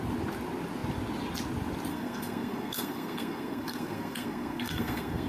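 Close, soft eating sounds: fingers working rice on a steel plate and chewing, with a few sharp clicks, the loudest about two and a half seconds in, over a faint steady background hum.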